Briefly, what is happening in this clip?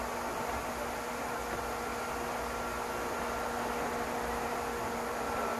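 Steady running noise heard inside a Meitetsu Inuyama Line express train carriage.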